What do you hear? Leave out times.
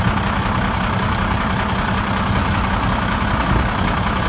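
Diesel engine of heavy earthmoving machinery running steadily at an even pace.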